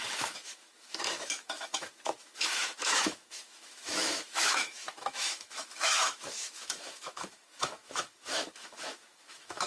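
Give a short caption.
Power inverter being taken apart by hand: its aluminium case and circuit board scraping and knocking against a wooden workbench in irregular bursts.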